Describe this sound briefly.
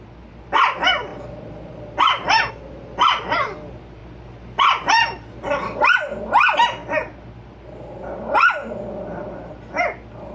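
Two chihuahuas alert-barking at a squirrel outside.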